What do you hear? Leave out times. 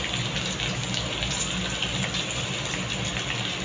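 Pointed gourds (parwal) frying in mustard oil in a karai.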